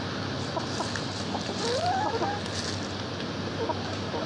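A flock of hens clucking, with short calls scattered through and a longer rising call about one and a half seconds in.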